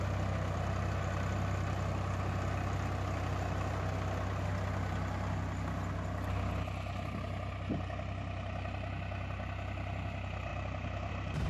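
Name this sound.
vehicle engine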